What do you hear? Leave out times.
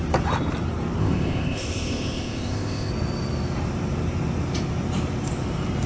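Suzuki Hayabusa Gen3's inline-four engine idling steadily on its stock exhaust.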